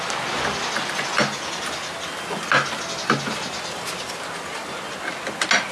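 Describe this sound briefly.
Hand screwdriver driving small screws into wooden blocks on a wooden board: a handful of sharp clicks and taps of metal and wood.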